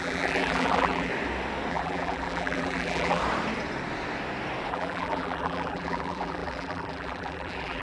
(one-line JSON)
{"title": "Rue de Frameries, Mons, Belgium - A road called hell", "date": "2017-12-02 15:00:00", "description": "Waiting for friends, I took a few time to record this road. I'm thinking about people living here. How is this possible ?", "latitude": "50.43", "longitude": "3.91", "altitude": "50", "timezone": "Europe/Brussels"}